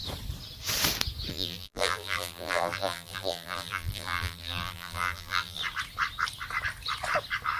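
Ducks dabbling in a shallow muddy pond: many quick, faint clicks and small splashes from bills working the water, with a few soft duck calls.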